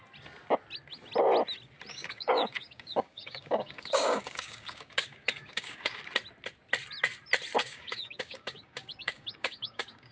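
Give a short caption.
A brood of newly hatched chicks peeping in a continuous rapid chorus of short high calls as they feed, with a few louder, fuller calls scattered through.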